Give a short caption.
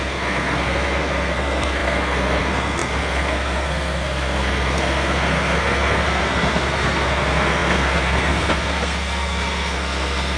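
Diesel engine of a tracked Mecalac excavator running while it drives and works its boom and log grapple.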